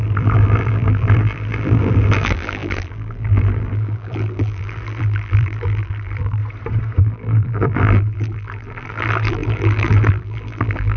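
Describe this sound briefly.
Seawater rushing and splashing around a camera mounted on the nose of a surfboard as it is paddled and ridden through the surf, over a steady low rumble.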